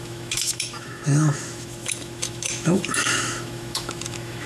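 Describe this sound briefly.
Small metal clicks and ticks of a screwdriver and a small screw being worked into a turntable tonearm's mount, scattered irregularly, over a faint steady hum.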